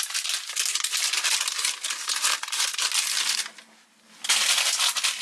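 Thin plastic wrapper of a packet of MRE cream crackers being torn open and crinkled by hand. The crackling stops briefly about three and a half seconds in, then starts again.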